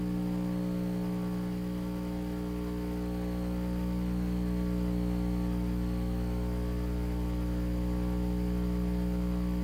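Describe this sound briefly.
Steady electrical mains hum with many overtones, unchanging throughout, from the chamber's sound and recording system.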